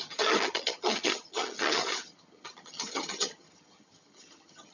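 Vinyl wheelchair seat and back cover being pulled and worked into place against the frame: a run of short rubbing, rustling scrapes, the loudest in the first two seconds.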